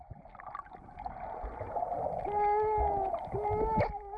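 Muffled water churning and bubbling heard underwater, then from about two and a half seconds in a muffled human voice held on a few long pitched notes, heard through the water.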